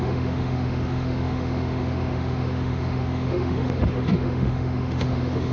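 CAF-built NI Railways Class 4000 diesel multiple unit idling with a steady engine hum. A few sharp knocks come about three and a half seconds in.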